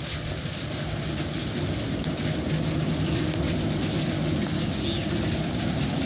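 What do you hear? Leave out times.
Twin jet engines of an Airbus A320-family airliner running at low taxi power, the sound building slowly as the aircraft turns and taxis toward the listener.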